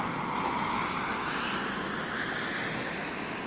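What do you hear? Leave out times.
Steady rushing noise of a passing vehicle.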